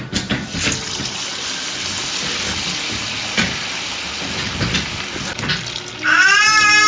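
Marinated chicken drumsticks sizzling as they go into hot oil in a wok: the steady hiss of deep-frying. About five and a half seconds in, a long, wavering high-pitched call sounds over the sizzle and is the loudest thing heard.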